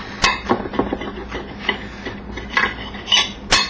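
Table knife cutting through a toasted grilled cheese sandwich on a plate, with a series of sharp clicks and scrapes as the blade crunches the crust and strikes the plate; the loudest click comes near the end.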